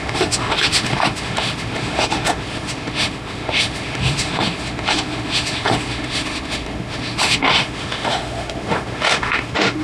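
Paper 20-peso banknotes rustling and snapping softly as they are thumbed through one by one in a hand count, a steady run of small crisp clicks. Near the end, a few louder sharp taps as the bundle is squared up in the hands.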